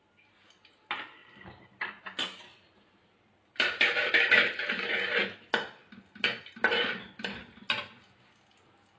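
Metal slotted spatula scraping and knocking against an aluminium kadhai, stirring whole spices in hot oil: a few light clicks, a long scrape about three and a half seconds in, then about five sharp knocks.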